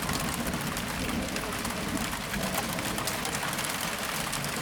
"Wednesday afternoon with storm and rain in the time of COVID19" Soundscape
Chapter XCVI of Ascolto il tuo cuore, città. I listen to your heart, city
Wednesday, June 3rd 2020. Fixed position on an internal terrace at San Salvario district Turin, eighty-five days after (but day thirty-one of Phase II and day eighteen of Phase IIB and day twelve of Phase IIC) of emergency disposition due to the epidemic of COVID19.
Start at 5:02 p.m. end at 5:48 p.m. duration of recording 45’32”